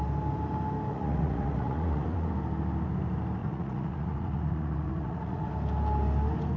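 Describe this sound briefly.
Caterpillar M318C wheeled excavator's diesel engine running as the machine turns and moves, with a whine that rises and falls in pitch.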